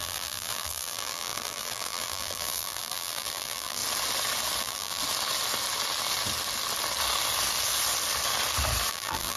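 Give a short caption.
Chicken pieces sizzling steadily in hot oil as they brown in a clay pot, with a wooden spoon stirring and scraping them around the pot.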